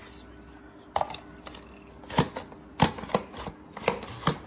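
Onions being sliced on a handheld mandoline slicer: a string of sharp slicing strokes, spaced unevenly at first and coming quicker after about three seconds.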